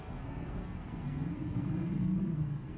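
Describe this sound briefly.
Busy city road traffic: a steady low rumble of engines and tyres, with a few louder swells as vehicles pass.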